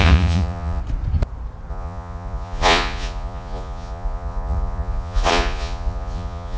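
Rawlings VELO R271V baseball bat hitting baseballs off a tee: three sharp contact cracks, roughly two and a half seconds apart, with fainter knocks between them.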